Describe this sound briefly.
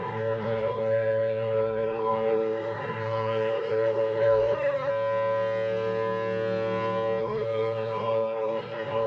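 Federal Signal Thunderbolt 1000T 4/5-port rotating outdoor warning siren sounding its steady full-alert tone, a sustained two-tone chord held at full pitch. Its loudness swells and dips gently as the horn turns.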